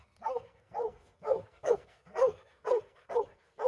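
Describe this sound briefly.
Coonhound barking treed at a raccoon in a hollow tree.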